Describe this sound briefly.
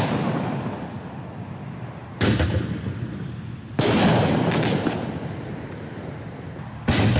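Black Cat Magnum artillery shells going off in sequence.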